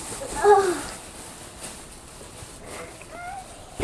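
A child's brief wordless vocal sound, falling in pitch, about half a second in, then a faint rising vocal sound a little after three seconds, over quiet room noise.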